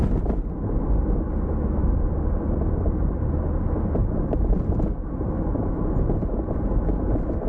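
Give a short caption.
A car driving: a steady, loud low rumble with occasional faint clicks or knocks.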